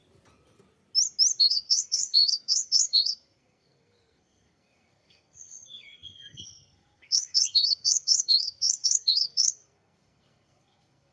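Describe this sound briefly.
Cinereous tit singing.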